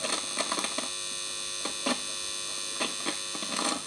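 Steady electrical hum from a homemade foxhole radio played through a guitar amplifier, with no station coming through. About eight sharp crackles and clicks are scattered through it as the detector's contact is moved across the razor blade to find a signal.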